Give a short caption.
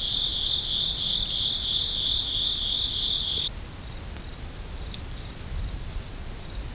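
Insects chirping in a steady, pulsing high chorus, recorded on a trail camera's microphone. The chorus changes abruptly several times as the clips cut.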